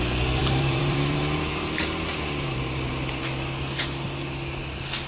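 A motor vehicle's engine running at a steady low hum, its pitch dropping slightly about one and a half to two and a half seconds in and its level slowly fading, with a few faint sharp ticks.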